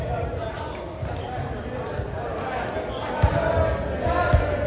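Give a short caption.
A volleyball bounced a few times on a hardwood gym floor, each bounce a sharp knock that echoes in the large gym, under indistinct voices of players and spectators.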